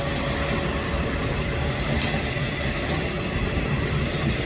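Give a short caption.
Electric-hauled passenger train passing close by: the Phelophepa medical train's coaches rolling past with a steady rumble of steel wheels on rail.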